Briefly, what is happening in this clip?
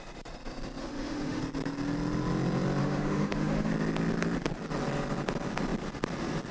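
Kawasaki Z650's parallel-twin engine under way with wind rushing past.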